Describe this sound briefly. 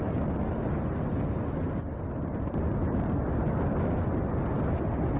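Mount Merapi erupting: a loud, continuous low rumble.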